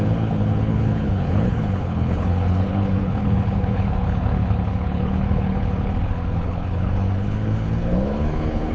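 Benelli Café Racer 1130's inline three-cylinder engine, heard from the saddle while riding at low speed in traffic. It runs mostly steadily, then rises in pitch as the bike accelerates about seven and a half seconds in, drops briefly, and rises again near the end.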